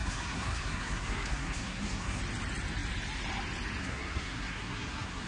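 Steady rushing noise of wind on the microphone, with road traffic passing.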